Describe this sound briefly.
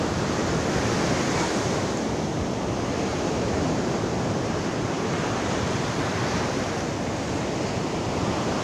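Sea surf breaking and washing up a sandy beach.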